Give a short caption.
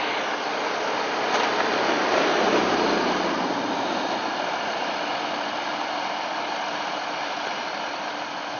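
Vehicle engines running on a snow-covered road, led by a John Deere tractor pushing a snow plough.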